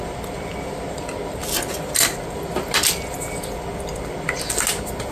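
A few short, sharp clicks and taps from small craft items being handled on a tabletop, spread a second or so apart over quiet room tone.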